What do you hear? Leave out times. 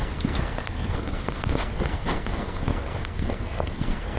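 Footsteps crunching on a packed-snow trail at a steady walking pace, over a low steady rumble.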